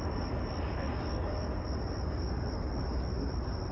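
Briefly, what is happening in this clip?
Crickets chirping in a steady, high-pitched pulsing trill over a low background rumble.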